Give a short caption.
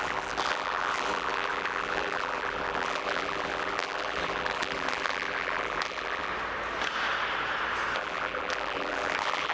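Steady, loud hiss of ice-rink ambience with scattered sharp clicks and knocks.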